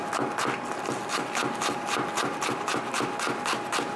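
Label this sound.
knife chopping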